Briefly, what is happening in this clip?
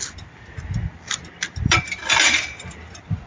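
Handling noise from a plastic rope light being pulled over by hand: scattered rustles and clicks.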